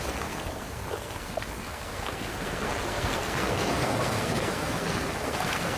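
Sea waves washing against the shore, a steady rush that eases and then swells again, with a couple of faint clicks between one and two seconds in.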